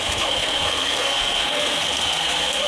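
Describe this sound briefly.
Kunray 72-volt electric motor of a Kawasaki quad converted to electric drive, giving a steady high whine as it drives the quad. The whine cuts out and comes back several times.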